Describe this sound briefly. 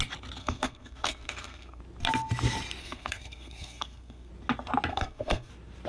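ELMO 8-V clockwork 8mm cine camera being handled while a film spool is fitted, with scattered clicks and knocks.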